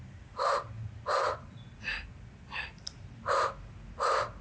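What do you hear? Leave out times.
A woman's audible breathing while exercising.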